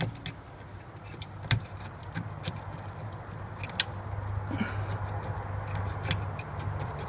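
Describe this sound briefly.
Small sculpting tool working soft epoxy under a stained glass flower, giving faint scattered clicks and taps.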